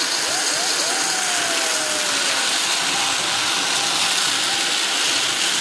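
Steady rushing noise of a sky cycle rolling along its overhead cable, with wind on the microphone. A faint thin tone glides slowly down about a second in.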